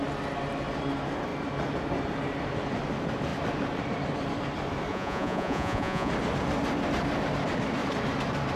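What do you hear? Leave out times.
Freight train of autorack cars rolling past on the rails.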